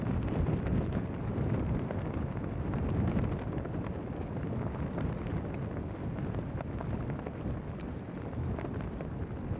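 Wind buffeting a camcorder microphone on open water: a steady, loud noise heaviest in the low range, with a few faint ticks.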